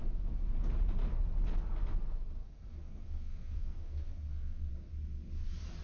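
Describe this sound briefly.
Cable car gondola cabin running with a heavy, steady low rumble, just after leaving the station.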